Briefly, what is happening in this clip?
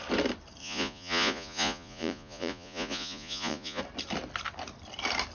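Close-miked biting and chewing: a dense run of crisp crunches and clicks with brief pauses.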